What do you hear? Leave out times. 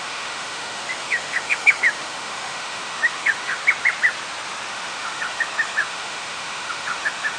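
Lesser cuckoo (hototogisu) singing.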